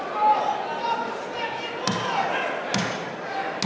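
Three sharp knocks about a second apart in the second half, each with a short echo in the hall, over steady crowd voices at a boxing ring.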